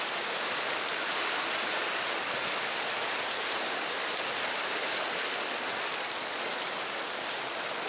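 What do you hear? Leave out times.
Whitewater rapids rushing through a narrow rock channel.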